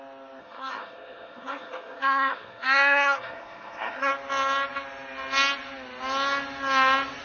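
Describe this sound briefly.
Snowmobile engine revving in repeated bursts of throttle, its pitch rising and falling as the sled works through deep powder snow.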